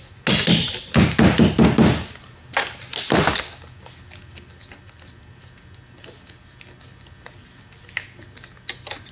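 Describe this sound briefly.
Hammer tapping to fasten a pleated metal corner flashing piece.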